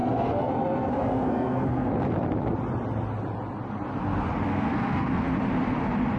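A car driving at speed, heard from inside the cabin: a steady rush of road and wind noise with a low engine drone under it, dipping briefly about halfway and then rising again.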